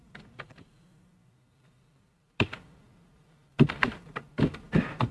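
Keystrokes on a computer keyboard as code is typed: a few faint taps, a pause, one sharper keystroke, then a quicker run of keystrokes in the second half.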